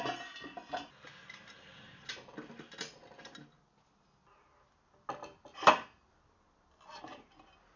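Aluminium extrusion beams knocking and clinking against each other and the metal frame as they are handled and set in place. The knocks are irregular, with a cluster at the start and the sharpest clank about five and a half seconds in.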